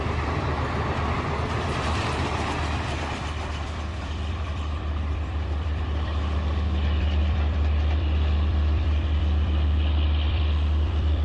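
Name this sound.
passenger train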